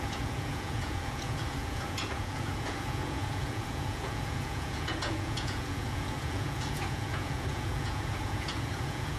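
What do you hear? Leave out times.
A Kintetsu 1021 series electric train standing at the platform with its onboard equipment humming steadily: a low hum under a thin, steady whine.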